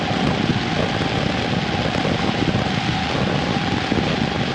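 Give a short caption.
Stadium crowd roaring, with a dense, continuous crackle of firecrackers going off in the stands.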